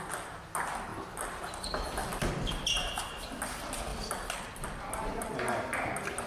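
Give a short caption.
Table tennis doubles rallies: the celluloid-type ball clicking back and forth off rubber-faced bats and the table, many quick hits in a row.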